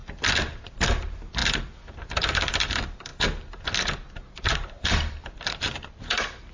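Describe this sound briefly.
A key being pushed into a door lock and turned, again and again: metallic scraping rattles and sharp clicks, in irregular clusters.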